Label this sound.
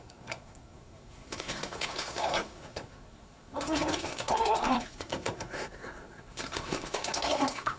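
crow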